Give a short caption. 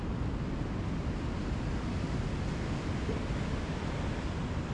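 Ocean surf breaking in stormy weather: a steady rush of wash with wind rumbling on the microphone, swelling a little now and then.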